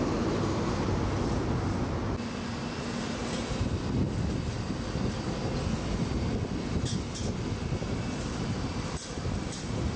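Steady low rumble of passing city vehicles, with a few brief high hissing or squealing streaks in the second half.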